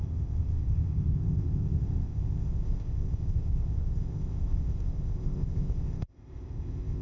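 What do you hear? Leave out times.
Steady low rumble of a car driving, heard from inside the moving car.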